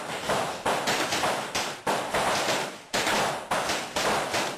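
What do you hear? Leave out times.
Lever-action rifle fired rapidly.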